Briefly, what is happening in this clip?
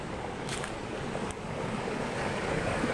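A small stream rushing and splashing down over rocks in a little cascade, a steady rush that grows louder as it is approached.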